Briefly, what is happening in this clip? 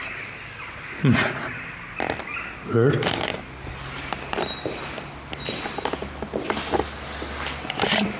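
Footsteps and handling knocks as someone walks across a tiled floor strewn with debris, broken by a few short vocal sounds.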